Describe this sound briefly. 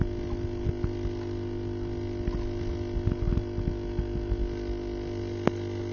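Espresso machine pump humming steadily while a double shot pours, the pump run through a dimmer mod.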